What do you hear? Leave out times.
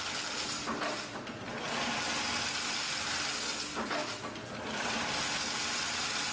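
Automatic chain-link fence weaving machine running.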